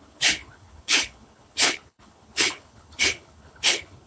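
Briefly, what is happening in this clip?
Kapalabhati breathing.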